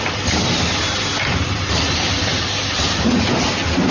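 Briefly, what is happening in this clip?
Automatic Ethernet cable production line crimping RJ45 connectors: a steady machine hum with sharp clicks and clacks at irregular intervals.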